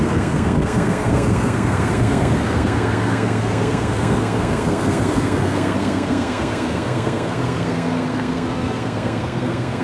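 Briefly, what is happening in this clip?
Small outboard motor on an aluminium skiff running steadily, a low hum mixed with surf and wind on the microphone.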